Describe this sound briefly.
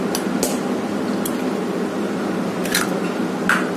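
Eggs being cracked open with the edge of a knife.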